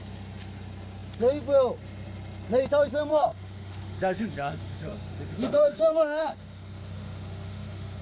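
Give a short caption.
A car engine idling with a steady low hum, under a heated spoken argument.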